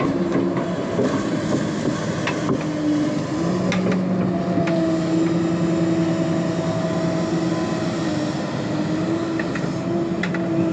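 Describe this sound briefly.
Hydraulic excavator working: the diesel engine and hydraulics run with a steady drone whose pitch and strength shift as the load changes, with scattered sharp metallic clanks and knocks.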